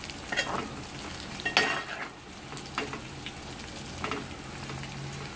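Pieces of goat fat frying on a slow flame in their own rendered fat, a steady sizzle, with a metal spoon scraping and knocking against the metal pot several times as they are stirred.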